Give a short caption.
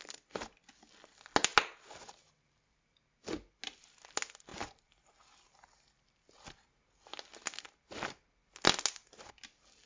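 Dense clay butter slime with jelly slime mixed in, stretched apart, pressed and squeezed by hand. It gives a run of short, irregular sticky tearing and squishing sounds with quiet gaps between, and a few louder clusters spread through.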